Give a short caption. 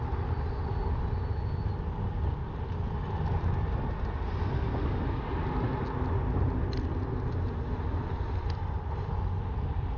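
Riding an electric bike: a steady low rumble of wind and rolling noise, with a faint motor whine that drifts slowly up and down in pitch as the speed changes. A few small clicks and rattles come through.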